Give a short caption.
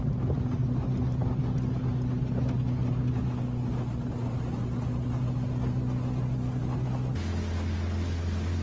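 Outboard motor driving a small aluminium boat at speed, a steady hum with wind and water noise.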